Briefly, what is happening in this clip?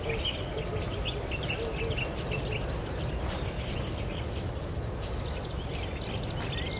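Wild birds calling over a steady low rumble.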